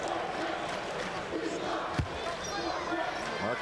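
Arena crowd murmur during a basketball game, with a basketball bouncing once on the hardwood about two seconds in and a few short high sneaker squeaks just after.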